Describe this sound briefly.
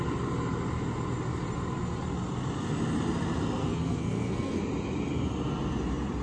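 Engines of a fire engine and an ambulance pulling away with a steady low rumble.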